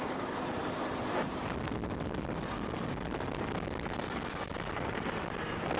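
ATV engine running under way along a gravel track, with wind buffeting the microphone.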